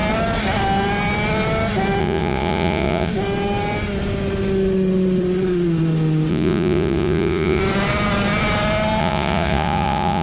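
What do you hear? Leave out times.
Racing mini bike's engine heard onboard at race pace, revving up through the gears with a sudden drop in pitch at each shift.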